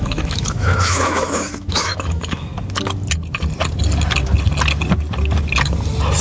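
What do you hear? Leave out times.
Close-miked mukbang eating sounds: chewing of soft, sauce-coated tteokbokki rice cakes, with wet smacking mouth sounds and many small clicks, and several louder wet bursts.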